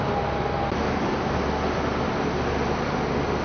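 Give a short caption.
Shantui DH17 crawler bulldozers' diesel engines running steadily as the dozers push soil: a continuous, even engine drone whose tone changes abruptly a few times.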